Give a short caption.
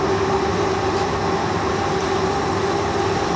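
Lathe running under power feed while a boring bar takes the last few thousandths off the bore of a model diesel engine crankcase, the finishing cut: a steady machine hum with a constant tone throughout.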